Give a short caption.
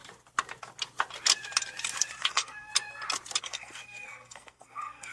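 Sharp metallic clicks and clinks as the shift cables and linkage are handled and fitted on a Honda manual transmission.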